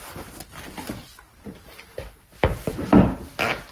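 Denim rustling as a jeans leg is pulled down over a leather boot, then Nick's handmade leather boots stepping on a laminate wood floor: several firm heel knocks from about two and a half seconds in.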